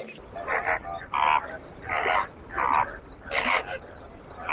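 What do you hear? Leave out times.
Cattle mooing.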